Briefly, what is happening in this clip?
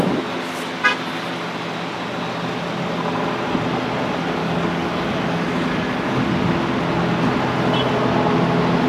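Steady road traffic with engines running and vehicles passing.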